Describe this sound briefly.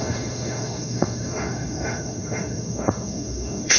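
Steady high-pitched chirring of insects, like crickets, with a few light clicks and taps.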